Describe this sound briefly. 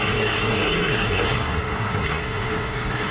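Street traffic noise.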